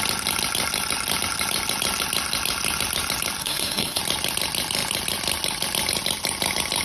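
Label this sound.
model engine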